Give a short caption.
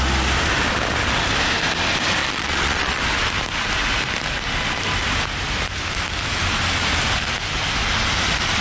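Steady rain falling on a city street, with road traffic.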